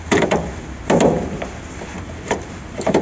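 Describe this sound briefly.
Wrench turning a nut on a metal bracket bolt: irregular sharp clicks and knocks of metal on metal, several in quick succession at times.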